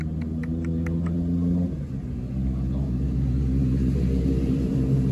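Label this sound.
motor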